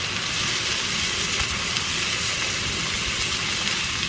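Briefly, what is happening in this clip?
Chicken pieces and peppers frying in a small stainless steel pan on a gas canister camping stove.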